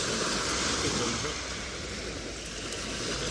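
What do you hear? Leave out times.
Small waves breaking and washing up a shingle beach, in two surges.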